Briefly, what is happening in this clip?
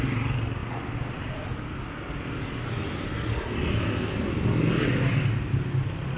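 City street traffic: cars and motorcycles driving past one after another over a steady engine rumble.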